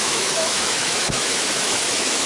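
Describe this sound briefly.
Waterfall rushing close by: a steady, loud wash of falling water.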